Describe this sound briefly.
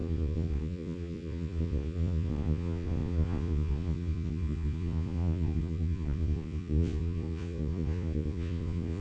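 Wind rumbling on the microphone of a moving vehicle travelling along the road, a low noise that swells and eases, with the vehicle's running and road noise underneath.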